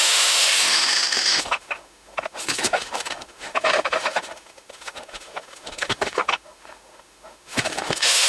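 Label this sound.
angle grinder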